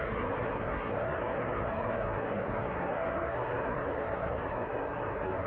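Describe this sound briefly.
Boeing 747-8 jet engines (GEnx-2B) rumbling on the landing rollout.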